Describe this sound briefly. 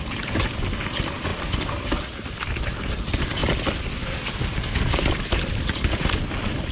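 Mountain bike riding down a dirt flow trail: a steady low rumble of wind and rolling tyres, broken by many short rattles and knocks as the bike goes over bumps.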